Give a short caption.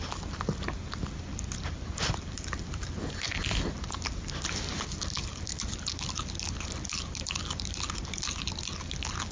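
A dog gnawing a bone with its side teeth: irregular crunches and clicks of teeth on bone.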